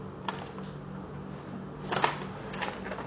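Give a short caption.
Paper rustling and crinkling as sheets are handled and drawn out of a paper envelope: a string of short crackles.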